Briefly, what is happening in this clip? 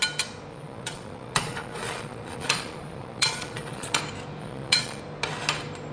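Steel spatulas clinking and tapping on a metal rolled-ice-cream cold plate.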